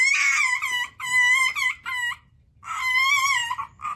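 Pet fox whining: a run of high-pitched, wavering cries in two bursts with a short pause between them. It is the fox's upset complaining just after a squabble with another fox.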